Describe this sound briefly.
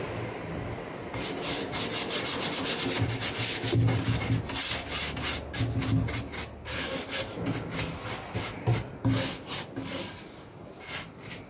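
A paintbrush scrubbing liquid permethrin woodworm treatment onto a wooden chair in many short, quick strokes, dipped now and then into a glass jar.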